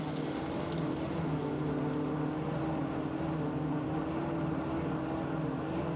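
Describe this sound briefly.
John Deere 9900i self-propelled forage harvester's diesel engine running steadily at working revs.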